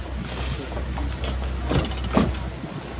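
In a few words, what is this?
car door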